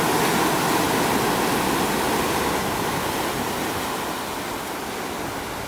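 Heavy ocean surf breaking and washing in white foam over a rocky shore: a steady rush of water that eases off slightly in the second half.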